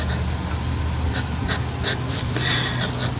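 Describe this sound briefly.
Permanent marker writing letters on gesso-coated paper: a run of short scratchy strokes, rough on the gritty surface. A low steady hum runs underneath.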